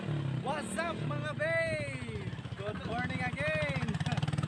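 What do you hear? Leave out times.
Honda CRF150's single-cylinder four-stroke engine idling steadily, with a man talking over it.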